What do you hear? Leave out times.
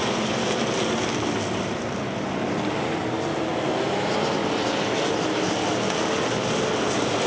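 Engines of several bomber-class dirt-track stock cars racing, running loud and steady, with their pitch wavering as the cars go around the track.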